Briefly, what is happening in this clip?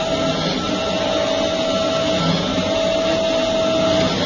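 Automatic cotton lamp wick making machine running.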